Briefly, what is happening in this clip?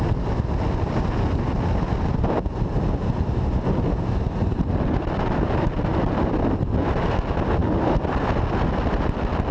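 90 hp outboard motor on a bass boat at full throttle.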